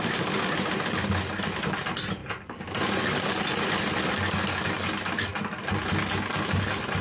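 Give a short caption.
Domestic sewing machine running, stitching a seam along the folded edge of knitted fabric: a few soft clicks.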